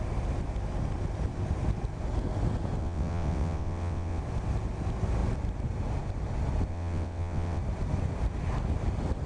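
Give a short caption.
Steady wind rush on the microphone over a touring motorcycle's engine and road noise, riding along at road speed.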